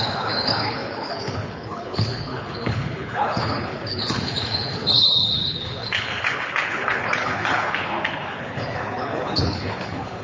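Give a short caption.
Youth basketball game in a gym.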